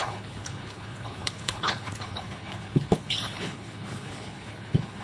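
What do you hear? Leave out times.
Irregular metallic clicks and clinks from a hydraulic bottle-jack shop press being pumped to push the bearing out of a Sanden A/C compressor clutch pulley, with the steel fixture and pulley knocking on the press bed as they are handled.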